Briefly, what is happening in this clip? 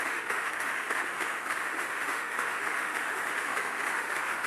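Concert audience applauding steadily: a dense, continuous patter of many hands clapping.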